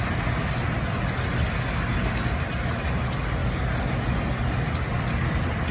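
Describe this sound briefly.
Gasoline being poured into a small engine's fuel tank, a steady trickle of liquid.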